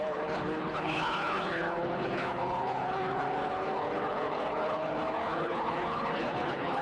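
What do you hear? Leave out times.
A motor running without a break, its pitch rising slowly and steadily.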